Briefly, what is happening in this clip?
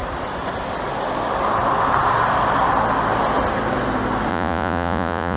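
A motor vehicle driving past.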